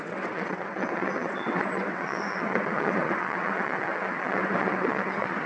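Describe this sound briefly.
Steady jet-engine rumble from an Airbus A350-900's Rolls-Royce Trent XWB engines at taxi power.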